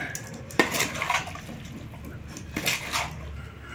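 A large spoon scraping and knocking against a metal bowl while thick lapsi (hog plum) pickle is stirred, in a few separate strokes, with a wet squelch of the coated fruit.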